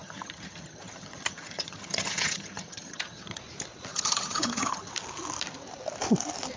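Close-miked eating: crunchy, crumbly food is crunched and chewed with wet clicks and smacks of the mouth, and fingers rustle through the food on the plate. The busiest crunching comes around the middle, as a big handful goes into the mouth.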